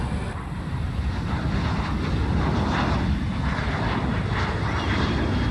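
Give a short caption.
Jet engines of a Boeing 737-700 airliner at takeoff power as it lifts off and climbs away.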